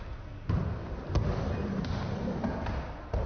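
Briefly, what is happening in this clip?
Skateboard dropping in and riding a mini ramp: a steady low rumble of the wheels rolling on the ramp surface, broken by sharp knocks of the board landing and hitting the ramp.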